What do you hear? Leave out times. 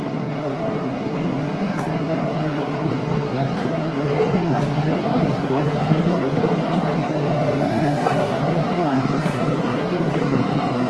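Kintetsu 1031 series electric train with Hitachi GTO-VVVF control, heard from inside the car while running between stations: a steady rumble of wheels on rail that grows slowly louder, with a faint whine that climbs slightly in pitch and a few light clicks.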